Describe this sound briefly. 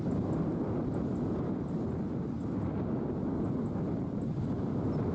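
Steady loud rush of an F-15 Eagle's twin jet engines on landing approach, mixed with wind buffeting the microphone. A few faint high chirps sit on top.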